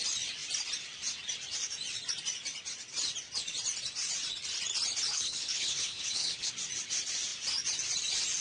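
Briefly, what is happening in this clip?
A flock of caged budgerigars chattering, with many overlapping high chirps and warbles running on without a break.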